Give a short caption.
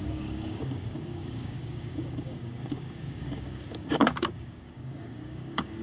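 Metal Torx screwdriver working a screw in a plastic door trim panel.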